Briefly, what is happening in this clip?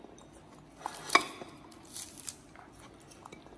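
Pomegranate being broken apart and its seeds picked out by hand over a ceramic plate.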